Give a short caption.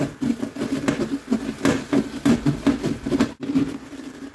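Plastic mud flap and wheel-arch-liner screws being fitted by hand: a few scattered clicks.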